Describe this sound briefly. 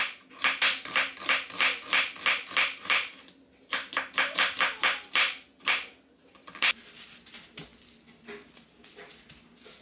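A chef's knife slicing an onion thinly on a wooden cutting board.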